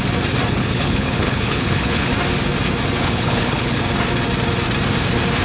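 A steady, harsh, noisy drone with a faint low hum, engine-like, holding one level without rising or falling.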